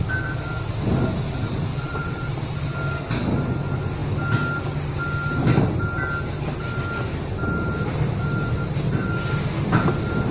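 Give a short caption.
A vehicle's reversing alarm beeps at a steady, even pace over a low engine hum. A few light knocks sound from work on a compressor's cylinder block.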